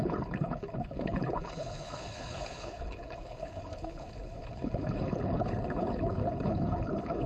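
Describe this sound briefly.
Scuba regulator breathing underwater.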